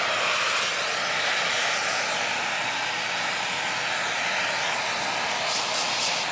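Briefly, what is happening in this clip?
Vacuum cleaner running steadily, the suction hissing through its hose nozzle as it draws loose cat fur.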